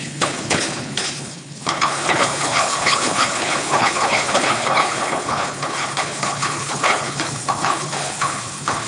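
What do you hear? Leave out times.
Chopped onion, ginger and green chilli sizzling in hot oil in a metal pan while a stainless steel ladle stirs them, its scraping giving frequent sharp clinks against the pan.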